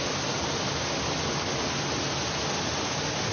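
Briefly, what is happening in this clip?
Large waterfall pouring into a rocky pool: a steady, loud rush of water.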